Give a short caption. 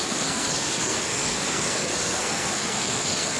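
Steady rush of a flowing river.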